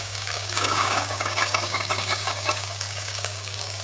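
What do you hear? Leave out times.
Oil sizzling loudly as chopped tomatoes, ginger and curry leaves fry in an aluminium kadai and are stirred with a metal spatula.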